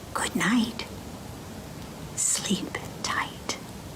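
A woman whispering softly in two short phrases, the second with a hissing 'sh' sound.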